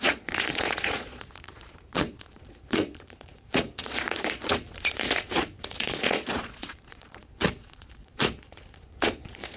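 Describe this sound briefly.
Thick glossy slime being squeezed and stretched by hand, giving sticky crackles and sharp little pops in bursts, with short pauses between.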